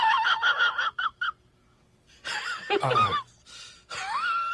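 A man's high, wheezing laugh in three long bouts of wavering squeals, with sharp gasps between them.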